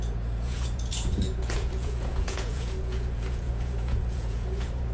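Plastic shrink wrap being torn and crinkled off a sealed trading-card hobby box, in short irregular crackles.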